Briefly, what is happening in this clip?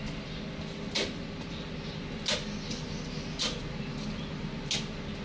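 Sharp, short clicks and taps from fingers handling and pressing a small power-bank circuit board onto a used phone battery's plastic-and-metal casing, about eight of them at irregular intervals over a faint steady hum.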